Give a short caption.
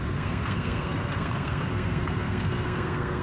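Pilatus PC-24's twin turbofan engines running as the jet rolls along the runway.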